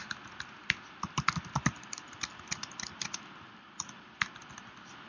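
Typing on a computer keyboard: a quick run of keystrokes, then a few single key presses near the end.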